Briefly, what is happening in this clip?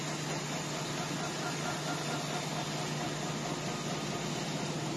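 Twin rotary paper roll-to-sheet cutting machine running steadily: a dense mechanical drone with a constant low hum, as the paper web feeds over its rollers.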